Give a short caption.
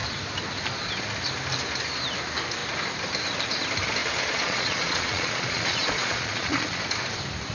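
Wind rustling a bamboo grove.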